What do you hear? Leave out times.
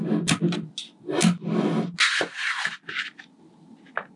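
Small neodymium magnet balls clicking as they snap onto one another, in quick runs of sharp clicks, with scraping and rustling as strips of balls are slid and rolled across a table.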